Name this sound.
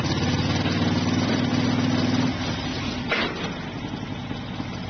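snowcat engine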